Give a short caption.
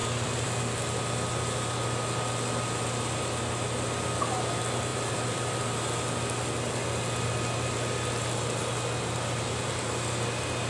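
Steady low mechanical hum of a running motor, unchanging throughout, with a thin steady whine above it.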